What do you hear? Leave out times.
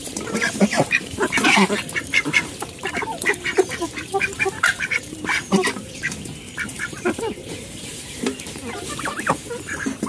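Domestic ducks and geese feeding together from a metal pan: scattered quacks and honks over many short clicks and taps of bills in the pan and on the ground.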